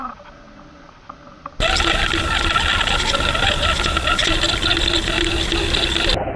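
Underwater sound picked up by a camera being pulled through the water on a fishing line: dense fast ticking and clicking over a steady hum. It is faint for the first couple of seconds, then jumps suddenly to loud.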